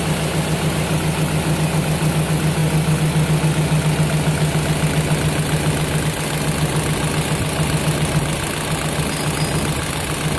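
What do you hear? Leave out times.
Yitai YTB-C computerized jacquard needle loom running at speed while weaving narrow tape: a loud, steady, rapid mechanical clatter over a strong low hum.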